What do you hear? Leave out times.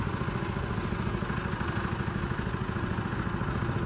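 Sugarcane juicer running steadily as stalks are fed through its rollers to be crushed: a constant machine hum with a fast, even pulse.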